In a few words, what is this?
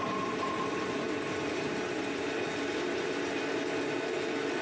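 lathe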